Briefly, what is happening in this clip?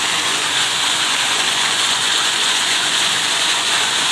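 A multi-jet water fountain's vertical jets splashing steadily into the basin.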